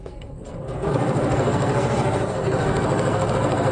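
Electric sewing machine starting up about a second in and then stitching steadily at a fast, even rate, sewing binding through the layers of a quilt.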